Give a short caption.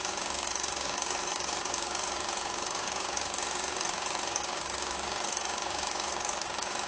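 Film projector running with a steady mechanical clatter and hum.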